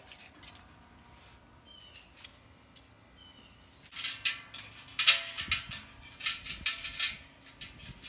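Metal grill brackets clinking and scraping against the stainless steel inner cylinder of a small Orion cooker as they are fitted by hand. A quiet start with a few faint clicks, then from about four seconds in a run of sharp metallic clinks.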